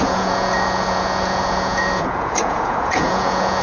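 Electric fuel pump priming on a timed key-on cycle from the MegaSquirt ECU: it runs with a steady hum, stops a little over two seconds in, and after a click starts running again as the ignition key is cycled to build fuel pressure. Sharp clicks of the key and relay mark the starts.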